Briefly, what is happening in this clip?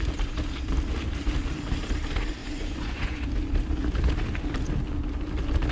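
Mountain bike riding fast down a dirt and gravel trail: tyres rolling over the ground and the bike rattling over bumps.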